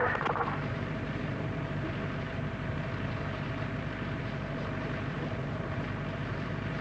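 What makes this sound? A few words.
ambient hum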